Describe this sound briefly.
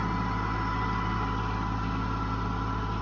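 Kubota L3901 compact tractor's three-cylinder diesel engine running steadily while the loader grapple is worked.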